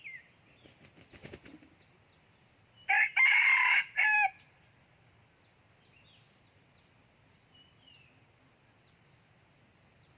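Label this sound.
junglefowl rooster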